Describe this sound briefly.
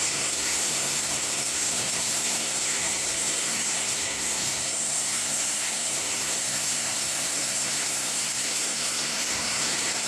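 Kraft paper rewinder running at high speed: a steady, unchanging high-pitched whirring hiss from the machine and the paper web winding onto the reels.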